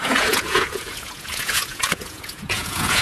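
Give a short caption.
Shovel digging in a flooded pit: the blade scrapes through wet clay and scoops out muddy water, which splashes and sloshes in irregular strokes.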